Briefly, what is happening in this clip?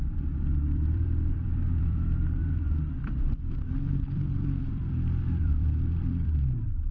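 Engine of an off-road vehicle running under load on a rough trail, the throttle rising and falling, with a heavy rumble.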